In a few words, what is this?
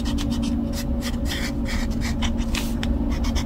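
pen on paper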